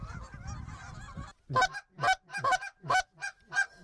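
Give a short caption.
Geese honking.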